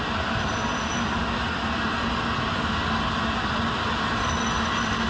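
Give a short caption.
Small steam tank locomotive approaching slowly along the track, a steady running noise of the engine and wheels on rail that grows gradually louder as it nears.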